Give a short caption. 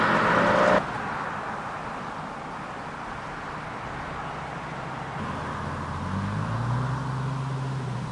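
Supercar engines pulling away at low revs.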